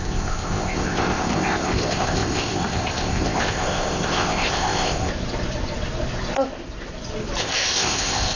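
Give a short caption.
Handling noise: rustling and light knocks as a hay-tunnel bed is pushed into the back corner of a small plastic pet carrier.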